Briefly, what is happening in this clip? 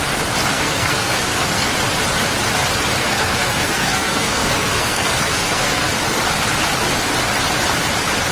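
Steady rain pattering on a window pane, an even hiss of drops with no change in strength.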